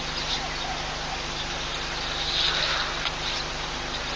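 Outdoor waterhole ambience picked up by a live wildlife camera's microphone: a steady hiss over a faint low hum. A brief swell of noise comes about two and a half seconds in, followed by one sharp click.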